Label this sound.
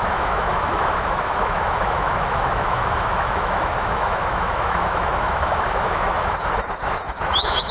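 bird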